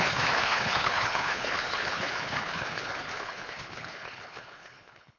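Audience applauding, the clapping slowly fading away and then cutting off abruptly near the end.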